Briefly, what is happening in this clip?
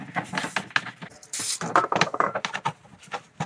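Cloth scrubbing and rubbing inside a plastic motorcycle radiator fan shroud.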